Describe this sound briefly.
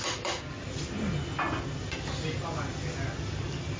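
Busy restaurant kitchen line.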